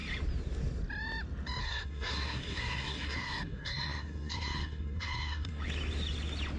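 A bird calling repeatedly: a run of about nine short, pitched calls, about two a second, in the middle of the stretch, with a few fainter calls before and after.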